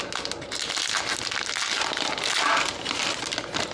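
Foil card-pack wrapper being opened and crinkled by hand: a run of crackling and small clicks, loudest from about one second to nearly three seconds in.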